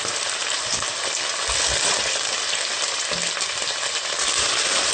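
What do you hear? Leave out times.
Food sizzling as it fries in a hot pan.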